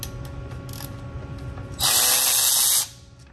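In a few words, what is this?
cordless ratchet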